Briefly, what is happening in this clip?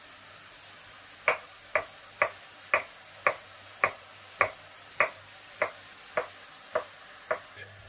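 A kitchen knife slicing button mushrooms against a wooden cutting board.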